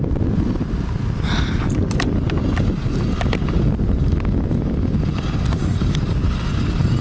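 Wind buffeting the microphone in a steady low rumble, with scattered sharp clicks and taps over it.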